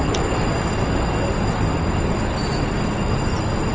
Slow Moving 1-Train Part 2 (interior ambiance)
The sound from inside a 1-train subway car, as it slowly moves through the tunnels between Chambers and Rector (heading southerly) in Lower Manhattan.
*If an MTA announcement is included in this recording, rights to use the announcement portion of this audio may need to be obtained from the MTA and clearance from the individual making the announcement.
west-side, NYC, metro, 1-train, announcement, Spanish-announcement, subway, ambiance, transit, railway-station, station, platform, departing